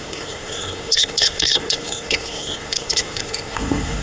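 Quick runs of faint, high-pitched wavering chirps and squeaks, over a steady low hum. The hum cuts off just before the end, where a steady hiss takes over.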